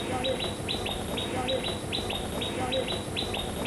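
Small birds chirping without a break: quick, short chirps that fall in pitch, several a second.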